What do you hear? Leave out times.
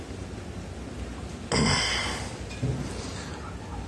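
Electrolux LAI17 top-load washing machine.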